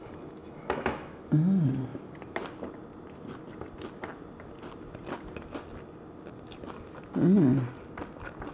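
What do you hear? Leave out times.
Close-up biting, crunching and chewing of a crunchy hard-shell taco, with scattered crackles from the shell throughout and a few sharper crunches.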